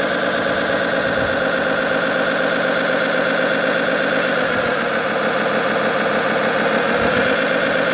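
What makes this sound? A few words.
RC tractor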